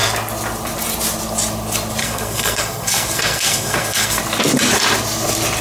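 Paper rustling as a folded instruction manual is handled and leafed through, a run of short scratchy rustles with a louder flurry about five seconds in. A steady low hum runs underneath.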